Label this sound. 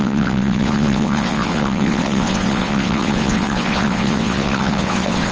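river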